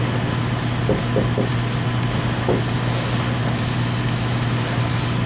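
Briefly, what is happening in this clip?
Dry-erase marker writing on a whiteboard.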